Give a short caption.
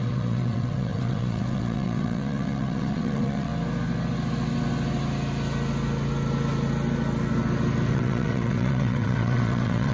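Engine of a 36-inch Husqvarna belt-drive walk-behind commercial mower running steadily under load while cutting tall, thick overgrown grass.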